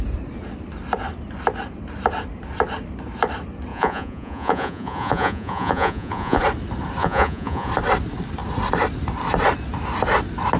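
Kitchen knife slicing raw potatoes on a wooden cutting board: a steady run of chopping taps, about two a second at first, quickening to nearly three a second and growing louder from about four and a half seconds in.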